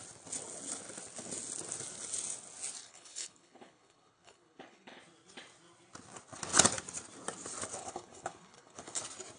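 Cardboard trading-card blaster boxes and foil card packs handled by gloved hands, rustling and crinkling unevenly, with a sharp knock about six and a half seconds in.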